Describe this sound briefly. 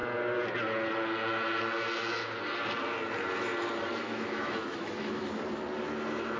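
Racing car engines at full race pace.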